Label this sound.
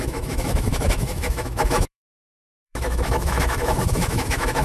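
marker writing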